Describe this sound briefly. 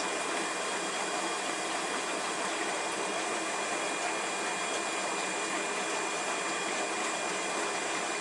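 Steady rushing water noise of aquarium filtration running, with a few faint steady high-pitched tones over it.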